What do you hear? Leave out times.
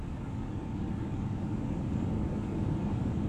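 Cabin noise inside a moving Class 175 diesel multiple unit: the underfloor diesel engines running and the wheels rumbling on the rails.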